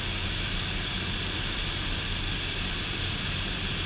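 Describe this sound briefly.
De Havilland DHC-3 Otter turboprop's engine and propeller droning steadily, heard inside the cabin, with a low hum and a high turbine whine.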